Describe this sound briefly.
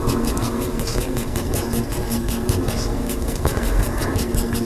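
Colored pencil scratching across Strathmore toned gray paper in repeated short shading strokes.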